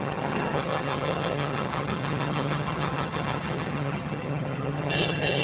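Street traffic noise with a small vehicle engine running close by, and a vehicle horn sounding near the end.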